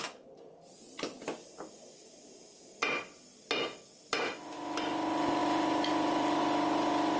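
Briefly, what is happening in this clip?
A small sledgehammer strikes the wheel studs of a 1985 Chevy K10 front rotor hub to knock them out.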